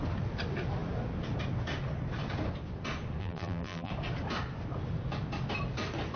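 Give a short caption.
Metal clinks and knocks from a car's front strut being handled and seated into the steering knuckle, over a steady low rumble.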